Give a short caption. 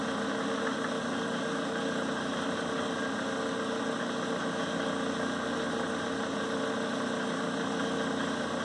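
Clausing 5914 metal lathe running under power: its motor and Reeves variable-speed belt drive give a steady mechanical hum.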